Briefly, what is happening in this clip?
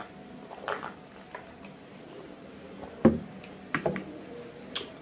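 A heavy glass mug of iced drink being handled and set back on the table: scattered small clinks and knocks.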